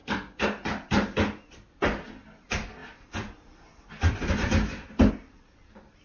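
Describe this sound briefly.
Cardboard box knocked and scratched by Bengal kittens playing in and around it: a quick run of hollow thumps and taps.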